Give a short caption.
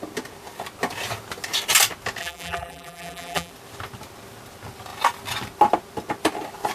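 Wooden drawer boxes and cabinet parts being handled, with scattered knocks and clicks.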